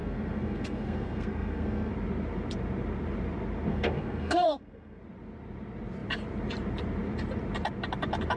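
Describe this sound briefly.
A car's climate-control blower fan running, a steady rush with a low hum.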